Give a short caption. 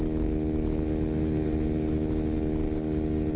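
Freedom Fighter 200 EFI motorcycle engine, with its factory exhaust baffle removed, running loud at a steady, unchanging pitch while cruising in sixth gear at highway speed. A low wind rumble flutters underneath.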